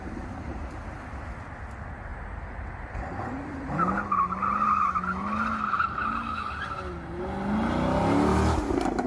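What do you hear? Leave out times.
Chevrolet C6 Corvette's LS2 V8 running as the car drives.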